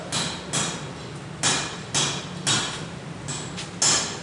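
A series of sharp knocks, about eight at uneven intervals, over a steady low hum.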